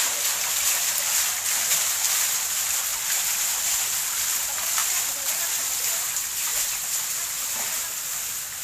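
Water from a stone garden fountain splashing into its basin, a steady rushing hiss that slowly fades.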